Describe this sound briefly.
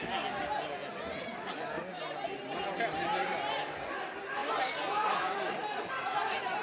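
A crowd of spectators chattering, many voices talking and calling out at once, at a steady level.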